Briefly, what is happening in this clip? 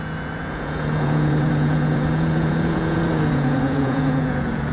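RC Logger Xtreme quadcopter's motors and propellers whirring, picked up by the onboard camera, the pitch gliding up and down with the throttle.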